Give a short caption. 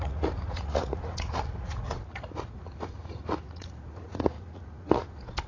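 A person chewing food close to the microphone: irregular, crunchy bites and wet mouth clicks.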